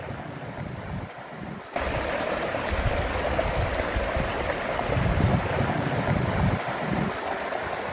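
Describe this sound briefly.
Water spilling over a small concrete weir and running over the rocks below, a steady rush.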